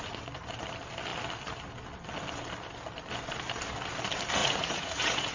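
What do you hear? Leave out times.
Steady rain falling, a dense fast ticking of drops that swells and eases several times.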